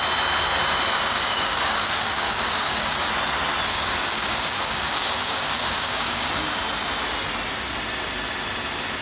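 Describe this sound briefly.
Small 3.7 V electric motors whining and plastic rotor blades whirring on a homemade remote-control helicopter run up on the bench.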